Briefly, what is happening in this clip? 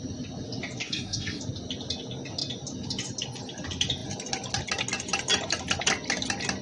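Water being stirred in a steel mug: a faint swishing.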